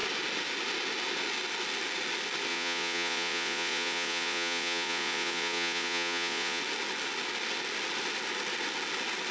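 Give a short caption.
Handheld gas blowtorch burning with a steady hissing roar as it heats an aluminium wok so that zinc-based aluminium welding rod melts into the drill holes.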